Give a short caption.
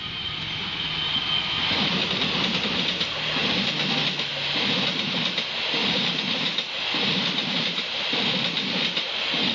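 Sancaka passenger train passing close at speed.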